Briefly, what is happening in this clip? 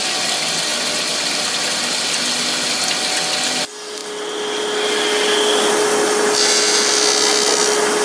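CNC glass corner grinding machine at work.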